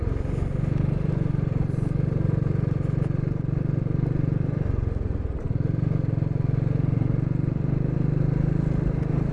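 Motorcycle engine running as the bike rides along, heard close from the bike itself. The engine note drops for about a second around four and a half seconds in, then picks up again. The sound cuts off abruptly near the end.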